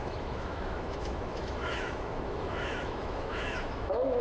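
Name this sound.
crow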